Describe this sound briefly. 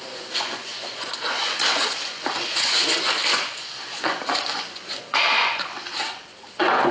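A small gift-wrapped box being unwrapped and opened: paper rustling and crackling.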